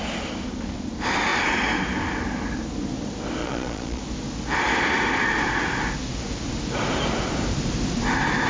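Slow, deep breathing close to the microphone: three long breaths about three and a half seconds apart, paced yoga breathing held in a stretch.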